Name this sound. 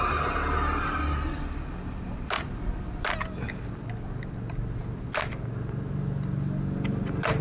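hand tools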